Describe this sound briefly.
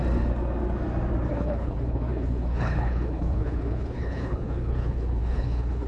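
Sportfishing boat's engine running with a steady low drone.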